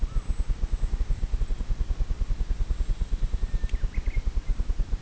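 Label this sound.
bird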